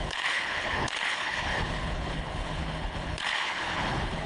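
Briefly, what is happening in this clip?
Five single rifle shots at uneven intervals, each a sharp crack with a short ringing tail, over a steady low hum.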